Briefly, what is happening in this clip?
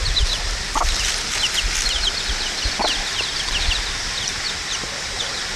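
Mother hen clucking a few times, single short low clucks, while her week-old chicks peep continuously in quick, high, falling notes as they forage for worms.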